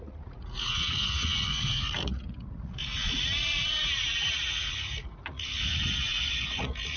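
Fishing reel ratcheting in three long bursts, each lasting a couple of seconds, with short pauses between them, while a hooked fish is fought on a heavily bent rod.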